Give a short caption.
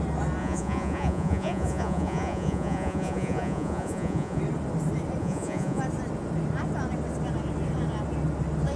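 Steady low drone of an airliner cabin in flight, with faint, indistinct voices of people talking.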